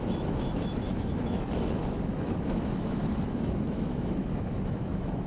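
Wind rushing over the microphone of a BMW G 310 R at highway speed, with the engine and tyre noise under it; the sound is loud and unbroken.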